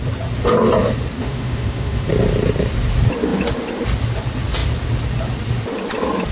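Tearing and rustling of a thin cardboard plant container being pulled apart by hand, with a few sharp knocks and a low steady hum underneath.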